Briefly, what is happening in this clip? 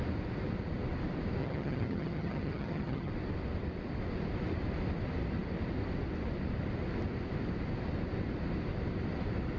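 Steady cabin noise of a Boeing 787-8 on low final approach, heard from a window seat: the Rolls-Royce Trent 1000 engines and the rush of air over the fuselage make an even, unchanging roar, with a few faint steady whine tones.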